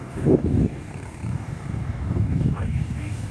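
Wind rumbling on the microphone of a camera moving along a road, with a loud gust about half a second in.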